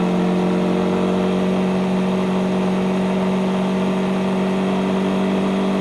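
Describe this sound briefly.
Suzuki GSX-S150's single-cylinder four-stroke engine running through its stock exhaust, a steady engine note whose pitch drifts gently down and back up.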